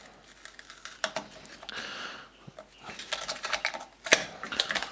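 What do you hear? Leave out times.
Scratchy scraping with irregular small clicks and taps as a filter pad and caked desiccant are pried out of the plastic air-dryer housing of a Hitachi air suspension compressor.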